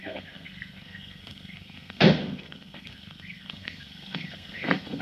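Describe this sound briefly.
Birds chirping in a quick run of short, high notes over quiet outdoor ambience.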